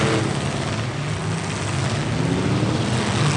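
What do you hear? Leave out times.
Several stock pickup truck engines revving hard in a demolition derby, their pitch repeatedly climbing and falling as the trucks push and ram one another, with occasional bangs from the collisions.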